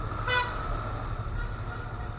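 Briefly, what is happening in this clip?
Yamaha R3's parallel-twin engine running under a steady low rumble while riding.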